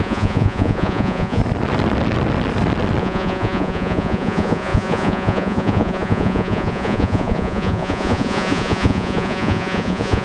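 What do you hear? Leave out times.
A camera drone's motors and propellers running steadily, heard with wind rushing over the onboard microphone.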